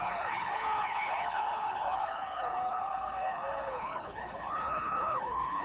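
A crowd of many voices shouting and cheering at once, with several long held cries near the end.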